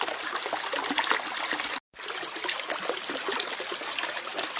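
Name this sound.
stream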